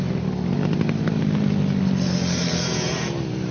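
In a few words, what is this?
ATV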